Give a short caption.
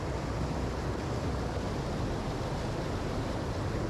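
River rapids: muddy white water rushing over rocks, a steady, loud rush of water.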